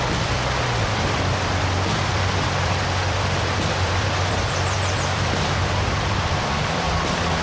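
Steady rush of river current picked up by a camera held under the water, with a low hum underneath.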